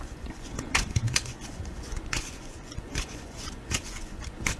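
A deck of tarot cards being handled and shuffled by hand: faint, scattered crisp snaps and slides of card stock, about one a second.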